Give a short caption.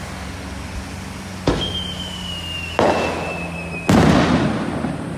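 Aerial firework shells bursting.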